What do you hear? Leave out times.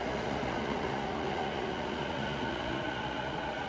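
Tokyo Waterfront Area Rapid Transit 70-000 series electric train braking into the station: the whine of its Mitsubishi VVVF inverter and traction motors steps down in pitch as it slows. Steady high tones ride above the whine.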